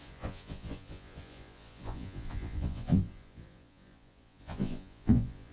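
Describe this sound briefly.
A cat's paws thumping on carpeted stairs as it runs and pounces after a laser dot: irregular dull thumps in clusters.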